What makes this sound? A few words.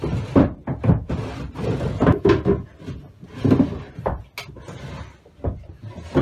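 drawer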